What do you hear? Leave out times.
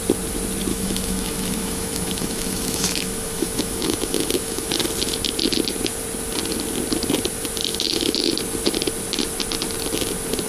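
Long fingernails tapping and scratching on the beaded, jewel-studded barrel of a feather pen: quick clusters of sharp little clicks with short pauses between.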